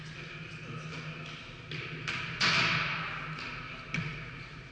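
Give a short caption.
A volleyball being struck, echoing in a large gymnasium.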